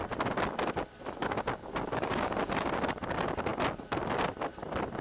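Wind buffeting the microphone in the cab of a moving EMD SD40-2 diesel locomotive, in uneven gusts over the locomotive's steady running noise.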